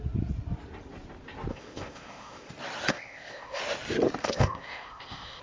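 Scattered knocks, scrapes and low thuds of someone clambering over a wooden fence with a handheld camera, a couple of low thumps in the first second and sharper clicks and rustles after that.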